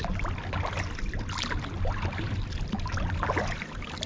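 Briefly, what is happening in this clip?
Kayak paddling: water splashing and trickling off the paddle blades, with many small drips and splashes, over a steady low rumble.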